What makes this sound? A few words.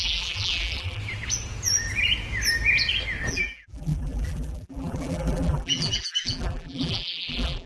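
bird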